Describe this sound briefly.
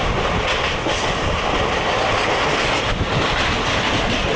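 Passenger train running along the track, heard from the open doorway of a coach: a steady rumble with irregular clicks and knocks of the wheels over the rail joints.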